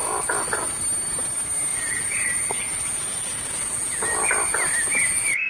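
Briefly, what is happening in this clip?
Birds calling.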